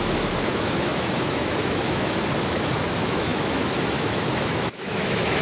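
Steady rush of falling water from a creek waterfall, an even hiss and roar that drops out briefly about four and a half seconds in.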